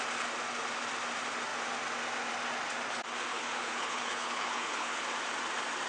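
Steady room noise: an even hiss with a low hum, as from ventilation running. It drops out briefly about three seconds in.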